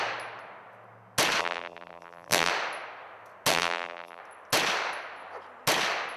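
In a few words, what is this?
rifle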